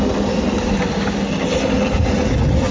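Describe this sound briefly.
Single-disc rotary floor scrubber running with its brush working a soapy, foam-covered rug: a steady motor hum over an uneven rumble.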